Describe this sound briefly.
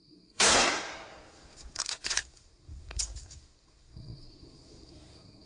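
A single shot from a Henry .22 Magnum lever-action carbine.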